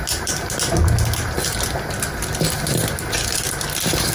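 Cooking cream pouring from a plastic bottle into a pot of simmering chicken and tomato sauce, with irregular small pops and clicks and a soft low thud about a second in.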